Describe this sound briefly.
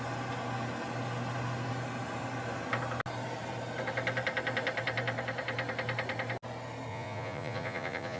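A machine running steadily with a low hum.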